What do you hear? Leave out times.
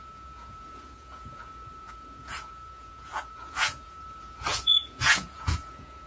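A paper cutout being handled and pressed down onto a canvas by hand.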